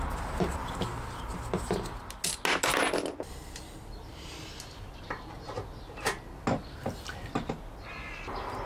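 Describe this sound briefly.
A small hand tube cutter being worked on a gas pipe: scattered sharp metallic clicks and scrapes.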